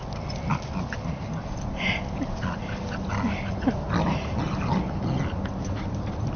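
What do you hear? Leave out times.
Cairn terriers play-growling as they wrestle: a run of about four growls.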